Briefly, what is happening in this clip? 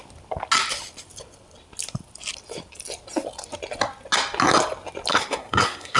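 Close-miked chewing of chilli chicken and green capsicum pieces, with crisp crunches and wet mouth clicks coming in irregular bursts.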